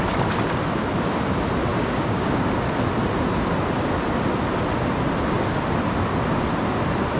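Steady rush of a fast, high-running mountain river.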